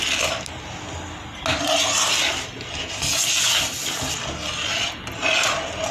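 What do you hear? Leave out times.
Perforated steel spatula stirring a wet semolina halwa mixture in a pan, scraping over the pan's bottom in a run of irregular strokes.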